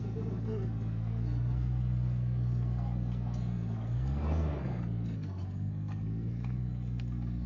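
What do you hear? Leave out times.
Vehicle engine running steadily.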